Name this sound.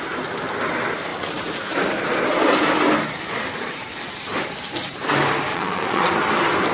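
water spray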